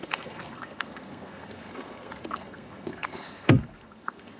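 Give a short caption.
Kayak paddling.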